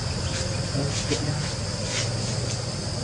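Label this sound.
insects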